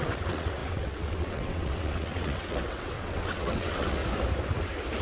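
Small sea waves breaking and washing over shoreline rocks, a steady surf noise, with wind buffeting the microphone as a low rumble.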